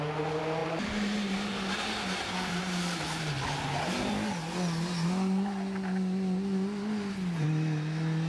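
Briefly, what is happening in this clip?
Rally car engines at full stage pace, revving high and dropping repeatedly through gear changes and lift-offs, in a series of separate passes.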